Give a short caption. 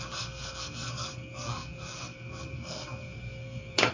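Foam brush rubbing Mod Podge glue across the inside of a metal baking pan.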